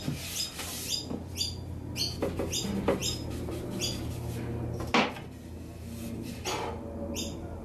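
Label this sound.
hand sanding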